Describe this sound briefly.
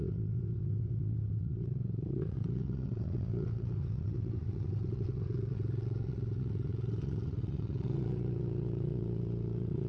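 A pit bike's small single-cylinder engine runs under the rider as it is ridden around a dirt track.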